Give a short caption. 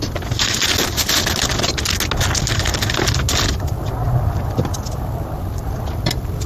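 Handling noise from assembling a steel climbing tree stand: scattered knocks and clicks of the metal frame and cables, with paper rustling as the instruction sheets are moved.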